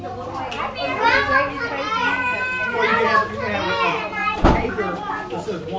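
Young children's high-pitched excited voices and squeals while they play, with one sharp knock about three-quarters of the way through.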